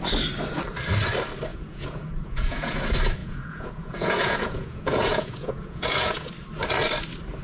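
Wet cement mortar being smeared and smoothed by hand against a stone sink basin: a series of short wet rubbing and scraping strokes, coming more often in the second half.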